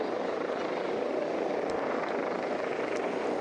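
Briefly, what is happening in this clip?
Police helicopter flying overhead: a loud, steady rotor and turbine noise that holds level throughout.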